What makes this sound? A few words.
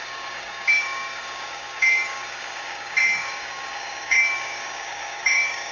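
locomotive bell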